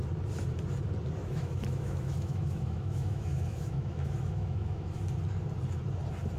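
A steady low rumble, like a fan or other running machine, with a few faint scattered clicks over it.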